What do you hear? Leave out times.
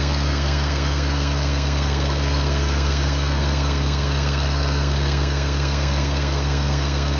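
A large engine running steadily at a constant speed, a deep unchanging drone.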